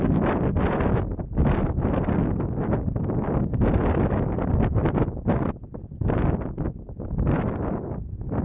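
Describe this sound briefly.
Wind gusting across the built-in microphone of a Canon SX50 camera.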